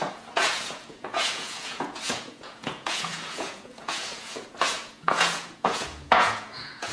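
Plastic bench scraper scraping across a wooden tabletop in a dozen or so quick strokes as a ball of sourdough dough is pushed and rounded.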